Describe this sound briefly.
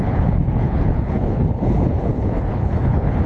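Steady, loud wind buffeting on the microphone over the drone of a boat under way trolling through choppy water.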